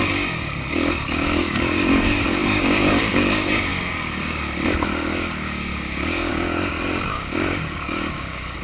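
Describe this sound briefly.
Yamaha YZ250F four-stroke single-cylinder dirt bike engine running under constantly changing throttle while riding rough trail, with chassis clatter and scraping.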